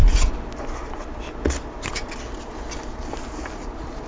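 Balsa wood tail parts handled and fitted together on a building board: a soft knock at the start, then a few light clicks and wood rubbing on wood.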